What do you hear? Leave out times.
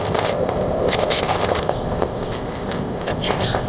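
White doves, an adult and its squab, preening and shifting in a straw nest inside a wire cage: scattered light clicks, taps and feather rustles.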